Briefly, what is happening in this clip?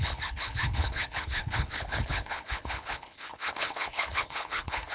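Hacksaw cutting through black HDPE plastic pipe in steady back-and-forth strokes.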